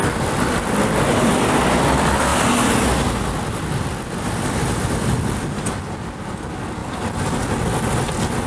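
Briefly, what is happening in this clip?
Road traffic passing close by.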